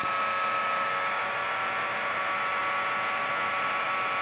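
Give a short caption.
Small vacuum fan motor built into a Roomba's dust bin, run off external wires, running at a steady whine while it sucks dust and debris off a tabletop.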